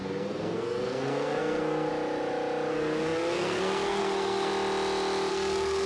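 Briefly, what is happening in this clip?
Twin-turbo Lamborghini Huracán V10 running on a hub dyno under load, with a high turbo whine climbing over the engine note.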